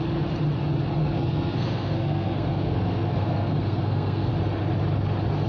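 A steady low machine hum that holds even throughout, with no breaks or changes.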